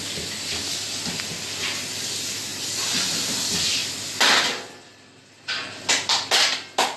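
A steady hiss for about five seconds, ending in a loud rush. Then a quick run of sharp slaps as roti dough is patted and flattened between the palms.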